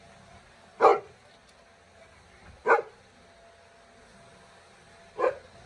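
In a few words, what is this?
dog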